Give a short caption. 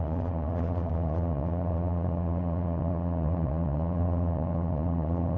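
Harley-Davidson Sport Glide's Milwaukee-Eight 107 V-twin running at a steady cruising speed, its engine and exhaust heard from the moving bike over a haze of wind and road noise.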